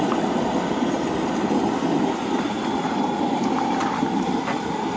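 Propane camp stove burner running with a steady roar under a cast iron Dutch oven of simmering liquid, with a few faint clicks.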